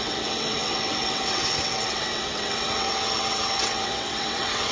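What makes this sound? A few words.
vacuum cleaner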